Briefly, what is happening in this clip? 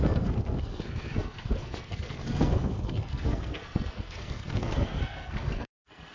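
Wind buffeting the microphone in a steady headwind, over the splashing of a kayak paddle dipping into choppy water in uneven surges.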